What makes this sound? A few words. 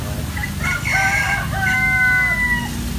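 rooster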